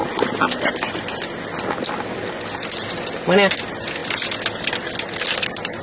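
A Kinder Bueno wafer bar being bitten and chewed close to the microphone, with its plastic wrapper crinkling: a run of small crisp crackles and clicks, thickest about four to five seconds in.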